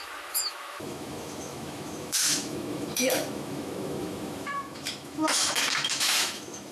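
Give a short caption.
Avocado pits being worked out of halved avocados on a wooden cutting board.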